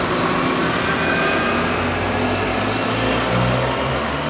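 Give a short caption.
A lorry passing and driving off.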